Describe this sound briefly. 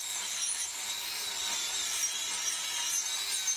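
Electric angle grinder with a trimming disc grinding down an overgrown, malformed cow hoof. The horn rasps against the disc without a break, and the motor's pitch dips and climbs again over and over as the disc bites in and eases off.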